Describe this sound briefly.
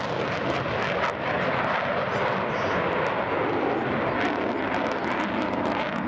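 F-16 fighter jet in flight.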